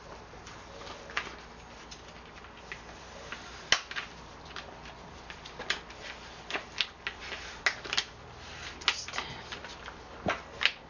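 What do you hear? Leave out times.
Black iron-on vinyl sheet crackling and crinkling as it is handled and peeled by hand: an irregular string of sharp clicks and snaps with short rustles.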